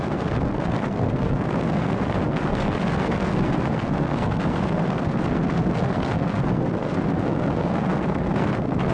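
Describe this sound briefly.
A car driving at steady speed, heard from inside the cabin: a steady drone of engine and tyre noise, with wind rushing over the microphone.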